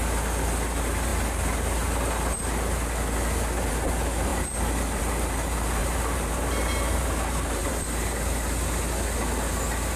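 Borewell drilling rig running on compressed air from an air compressor: a steady, loud mix of machine noise and rushing air that does not let up.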